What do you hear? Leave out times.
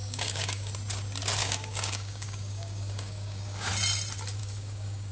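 Kitchen clatter as a nonstick frying pan is set on a gas stove's metal burner grate and a dry instant-noodle block is put in and broken apart: a series of knocks and clinks.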